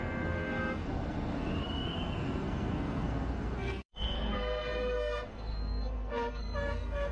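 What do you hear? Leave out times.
Highway traffic rumbling with several vehicle horns sounding.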